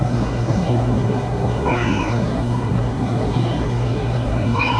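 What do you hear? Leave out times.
Longhaired domestic cat meowing.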